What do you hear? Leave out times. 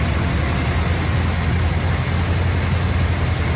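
1977 Chrysler New Yorker's V8 engine idling steadily, a low, even hum with no change in speed.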